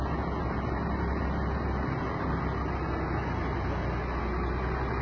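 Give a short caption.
Heavy diesel engines of a wheel loader and a truck running under load as the loader pushes the truck out of mud.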